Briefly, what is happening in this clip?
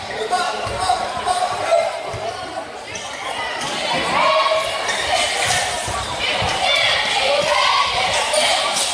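Basketball dribbling and bouncing on a hardwood gym floor during live play, with crowd and player voices calling out in an echoing gym.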